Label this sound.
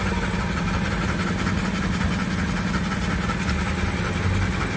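machine hum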